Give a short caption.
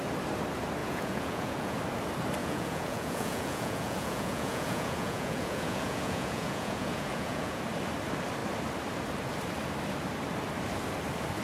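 Steady rushing of sea water washing over a rocky shore.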